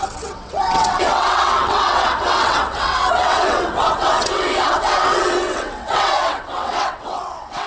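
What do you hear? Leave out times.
A large group of students chanting a Māori haka in unison, loud rhythmic shouted calls from many voices.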